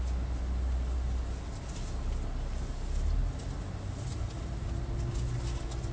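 Scania K440 double-decker coach's six-cylinder diesel engine heard from inside the bus. It rumbles at idle, then the note changes about three seconds in as the coach pulls away, with a faint rising whine.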